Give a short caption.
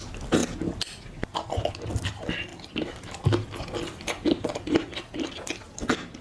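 Eating sounds of a man eating fufu and soup with his fingers: many short wet smacks, squelches and chewing clicks as he pinches off fufu, dips it in the soup and chews.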